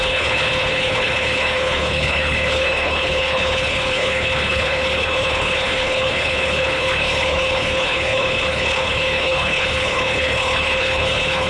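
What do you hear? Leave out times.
Blade 400 electric RC helicopter's motor, gears and rotor heard from a camera mounted on the helicopter: a loud, steady whine that holds one pitch, over a rushing noise.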